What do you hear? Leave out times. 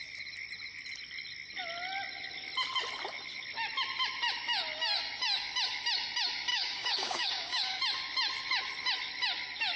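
Field recording of a Florida swamp in the early morning: a steady chorus of frogs and insects.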